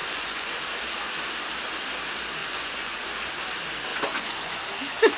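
Steady rain falling, an even hiss. Near the end a few short, pitched voice-like sounds break in over it.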